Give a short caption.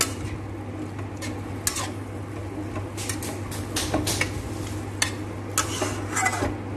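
A metal cooking utensil scrapes and clinks irregularly against a metal kadai as potatoes and cauliflower are stirred and fried, over a steady low hum.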